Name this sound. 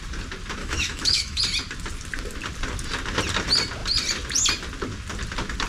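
songbird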